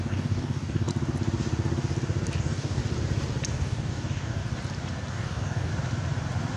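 A motor engine running steadily at one speed, a low pulsing hum that neither rises nor falls. A few faint short ticks sound over it.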